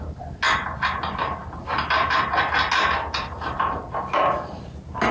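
Irregular metallic clicks and clinks, about a dozen sharp knocks spaced unevenly, as the bolts and nuts of a Mustang II upper control arm are handled, started and snugged on the crossmember mount.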